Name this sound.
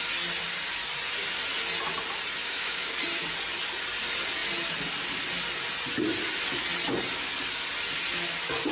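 dishwashing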